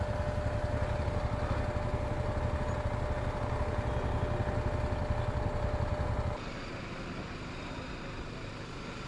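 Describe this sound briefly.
Motorcycle riding along, heard from the bike: a steady low rumble of engine and road noise with a thin steady whine.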